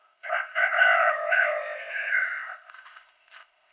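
A rooster crowing once: a single call of about two seconds that drops in pitch at the end.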